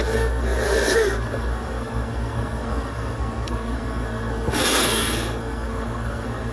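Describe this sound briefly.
A man sniffling while crying.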